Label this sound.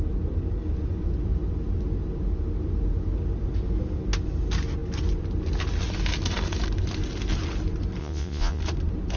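paper and plastic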